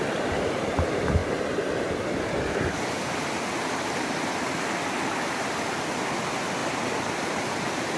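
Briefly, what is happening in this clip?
River water rushing steadily over a bamboo-slat fish trap and a net.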